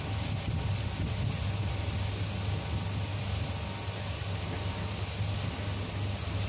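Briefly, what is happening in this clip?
Water spraying steadily from the jets of an automatic train wash system, a continuous hiss over a steady low hum.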